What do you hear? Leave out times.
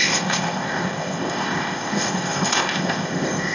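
Metal spatula scraping and clinking against a flat griddle (tawa) as it is slid under a roti to flip it.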